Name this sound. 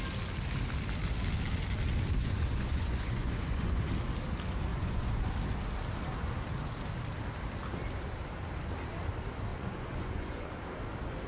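ambient noise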